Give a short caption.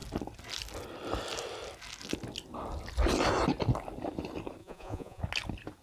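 Close-miked eating by mouth: a man chewing beef curry and rice, with many quick wet mouth clicks and smacks.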